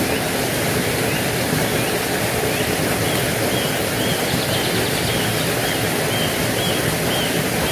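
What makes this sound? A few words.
stream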